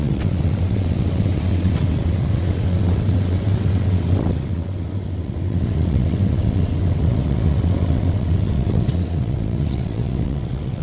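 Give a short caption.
A longliner fishing boat's diesel engine running steadily under way, a constant low drone, with sea water rushing past the hull and wind buffeting the microphone.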